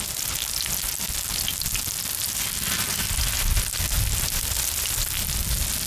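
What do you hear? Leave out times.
Egg-battered jeon frying in oil on a large round cast-iron griddle, a steady crackling sizzle of many fine spatters.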